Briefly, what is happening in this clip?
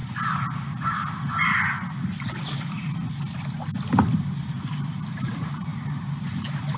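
Cypress swamp ambience: birds calling.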